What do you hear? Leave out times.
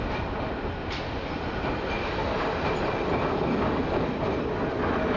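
Onboard running noise of a vintage Milan Line 1 tram (a 1928 Class 1500 car) with a wooden body, its wheels rolling over the rails in a steady rumble.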